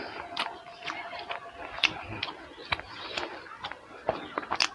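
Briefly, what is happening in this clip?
Close-miked chewing with frequent irregular wet mouth clicks and lip smacks, while fingers mix soft food on a plate.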